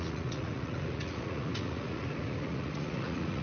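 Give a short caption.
Road traffic running close by.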